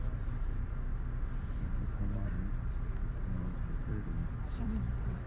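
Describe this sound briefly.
Inside a passenger train car stopped at a station: a steady low drone from the train, with passengers talking quietly in the background.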